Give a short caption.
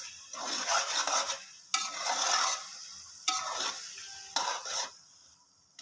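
Metal spatula scraping and stirring thick grated-carrot halwa against the sides and bottom of an aluminium pot, while the milk cooks down and dries out.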